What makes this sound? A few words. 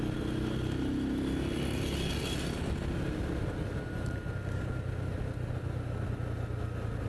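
motorcycle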